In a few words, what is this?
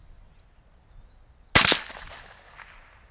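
rifle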